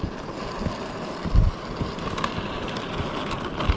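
Steady wind rushing over the microphone above a low rumble of travel, with a louder low bump about one and a half seconds in and another near the end.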